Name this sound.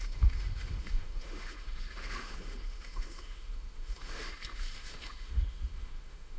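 water splash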